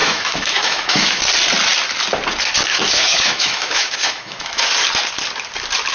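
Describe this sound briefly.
Wrapping paper being torn and crumpled by hand as a present is unwrapped, in a run of irregular rips and crinkles.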